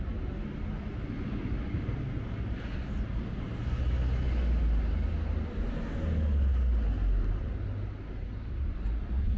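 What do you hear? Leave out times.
City street traffic: a steady hum of passing cars.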